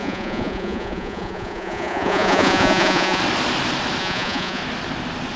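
A pickup truck passing on a wet road: the hiss of its tyres on the wet pavement swells to its loudest about three seconds in, then fades as it drives away.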